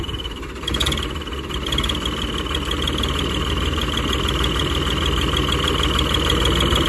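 Ford 3600 tractor's three-cylinder diesel engine running as it pulls forward. A little under a second in, the add-on whistle fitted to the tractor comes in: a steady high whistle that holds to the end.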